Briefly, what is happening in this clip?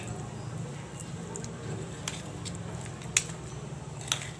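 Metal fork stirring a moist corned beef filling on a ceramic plate: soft squishing with four sharp clinks of the fork against the plate.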